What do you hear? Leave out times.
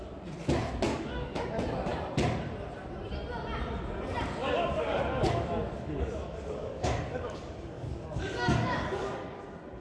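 Boxing gloves landing in an amateur bout: sharp thuds of punches and footwork on the ring canvas, several at irregular intervals, echoing in a large hall, with voices underneath.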